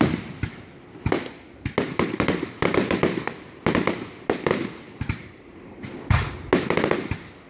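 Aerial firework shells bursting in a continuous barrage: clusters of sharp bangs and cracks, several a second, with a few deeper booms among them.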